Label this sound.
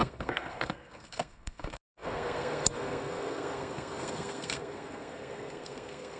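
cables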